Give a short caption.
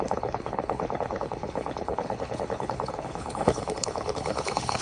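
Glass bong water bubbling rapidly and steadily as smoke is drawn through it in one long inhale.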